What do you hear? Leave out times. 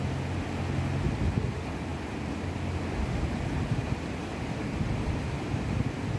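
Rain-swollen stream rushing over rocks and a low stepped weir: a steady roar of white water, with the uneven low rumble of wind buffeting the microphone.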